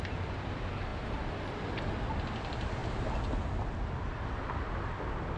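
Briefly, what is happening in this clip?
Steady low engine hum and road noise of a car driving along city streets.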